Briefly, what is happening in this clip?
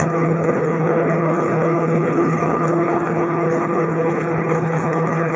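Steady cabin noise of an Airbus A320 taxiing after landing: the idling engines and cabin air make a constant hum with several held tones, broken only by a few faint ticks.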